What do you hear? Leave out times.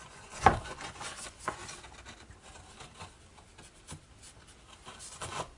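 Damp terry face towel rubbing over a chicken eggshell, a faint soft rustle as the shell is wiped clean after sanding.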